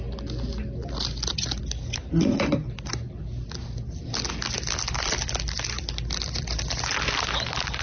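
Chocolate bar wrapper being opened: a few clicks and a sharp thump about two and a half seconds in, then steady crinkling and tearing of the wrapper and its inner foil from about four seconds in.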